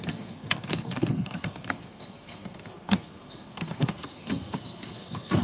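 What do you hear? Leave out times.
Irregular knocks and thuds of beehive supers being handled and loaded onto a trailer.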